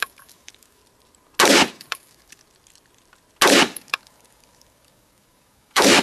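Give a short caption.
AR-15 rifle fired in slow semi-automatic fire.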